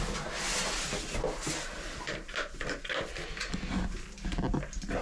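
Diving suits being soaped up by hand: a rubbing hiss in about the first second, then irregular clicks and knocks as the suits and soap are handled.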